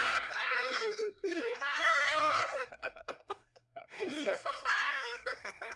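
People laughing hard, with a short lull of gasping breaths a little past the middle.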